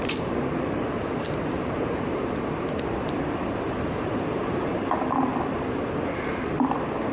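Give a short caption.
Pomegranate rind and pith cracking and tearing as hands pull the scored fruit apart into sections: irregular crackles and snaps, some in quick clusters, over a steady background hiss.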